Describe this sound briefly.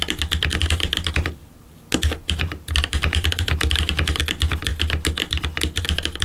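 Fast typing on a GamaKay (Womier) K66 mechanical keyboard with spray-lubed Gateron Red linear switches, set straight on the desk without a deskmat. Rapid runs of keystrokes with a low thud under each press, broken by several brief pauses.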